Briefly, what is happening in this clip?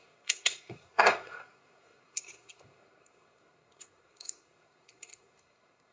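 Small brass parts of antique binoculars being handled and unscrewed by hand.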